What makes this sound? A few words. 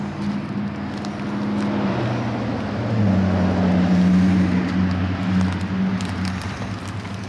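vehicle engine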